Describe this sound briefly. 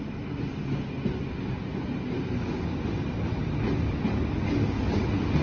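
Electric passenger train approaching through an underground station.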